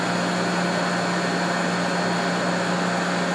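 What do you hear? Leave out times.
Oil burner of a 1966 Cleaver Brooks boiler running steadily and loudly: a constant rushing noise from its blower and flame, with a low hum beneath.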